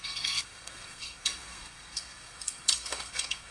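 Small metal hardware clinking and rattling as it is handled by hand: several quick clusters of light metallic clicks with a ringing edge, the sharpest near the end.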